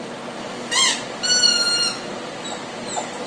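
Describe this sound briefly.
Dog whining in high-pitched cries.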